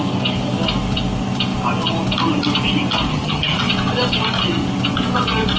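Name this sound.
clicking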